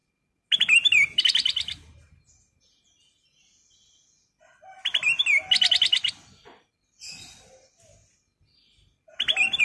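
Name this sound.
bulbul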